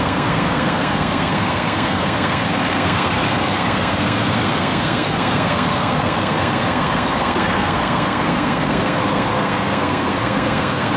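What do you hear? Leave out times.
Steady running noise of a NON Food Machinery shrimp cooking line in operation: motors, conveyor belts and water spray bars together, with a faint steady hum under the noise.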